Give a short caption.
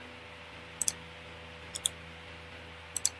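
Irregular single clicks of a computer keyboard and mouse, about twenty, some in quick pairs, over a faint steady electrical hum.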